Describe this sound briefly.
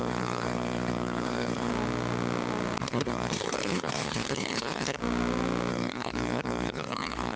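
FPV quadcopter's motors and propellers running with a steady buzz, broken by frequent crackles.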